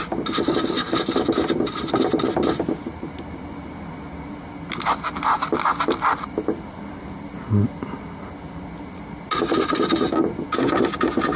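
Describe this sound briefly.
A paintbrush scrubbing paint on in short, quick, rasping strokes, in three spells with pauses between.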